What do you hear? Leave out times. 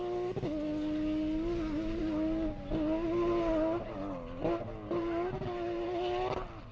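Off-road rally cars' engines revving hard at competition speed. First a buggy's engine wavers up and down as it slides through mud.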